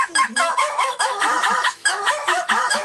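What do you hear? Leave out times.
A special phone ringtone playing in a series of short bursts.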